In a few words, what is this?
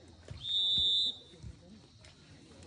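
whistle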